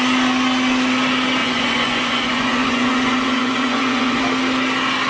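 Countertop blender motor running at a steady speed with a loud, even whine, being run to clean the jar.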